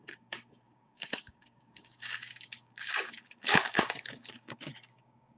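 Hockey trading cards being handled and shuffled by hand: sharp clicks of cards, then several scratchy, rustling bursts of cards sliding over one another from about one to four and a half seconds in.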